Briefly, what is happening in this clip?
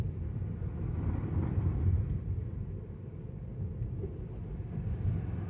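Steady low rumble of a car driving on a wet, slushy road, heard from inside the cabin, with a few swells of hiss.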